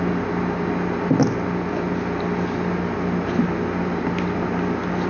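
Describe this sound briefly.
Steady low indoor hum, like building ventilation.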